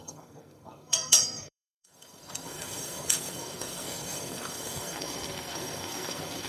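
Steel spoon stirring sugar and water in a stainless steel pot, with two loud ringing clinks of the spoon against the pot about half a second in. After a brief gap, sugar syrup boiling steadily on the gas flame, an even bubbling hiss.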